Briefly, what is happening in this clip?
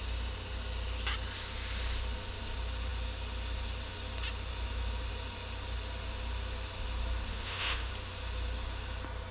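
A long, faint draw on a vape pen.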